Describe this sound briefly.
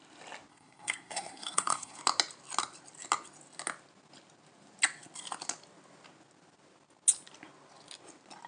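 Ice cubes being bitten and chewed close to the mouth: soft crunches coming in irregular clusters, with a few sharp single clicks between them.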